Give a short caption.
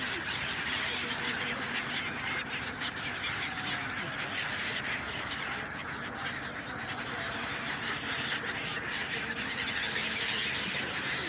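A large flock of migratory birds calling continuously, with many cries overlapping into a steady din.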